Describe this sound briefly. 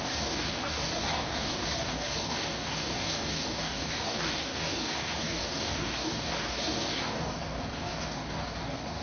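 Hand-milking a water buffalo: streams of milk squirting into an aluminium bucket, going on steadily.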